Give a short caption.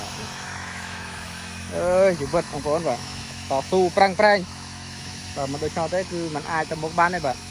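Small engine of a motorised farm cart running steadily, a continuous drone beneath a man talking in several stretches.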